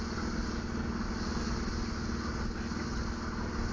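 Chevy S10 Blazer's 4.3-litre V6 running steadily under way, heard from inside the cab with road rumble. The engine is not sputtering at this moment.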